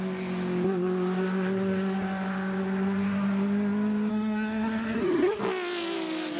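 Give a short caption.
Historic touring and sports racing cars at racing speed on a circuit.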